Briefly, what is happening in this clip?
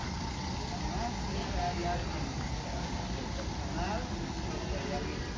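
Airport terminal concourse ambience: a steady low hum with a murmur of distant travellers' voices.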